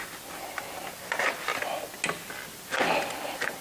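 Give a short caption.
Irregular small clicks and taps of plastic air-deflector push-pin fasteners being pried out with a screwdriver. A few sharper clicks stand out.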